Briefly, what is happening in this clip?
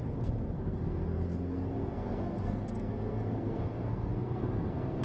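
Inside a moving Audi car: steady engine hum and tyre rumble on a wet road. The engine note rises and falls a few times as the speed changes.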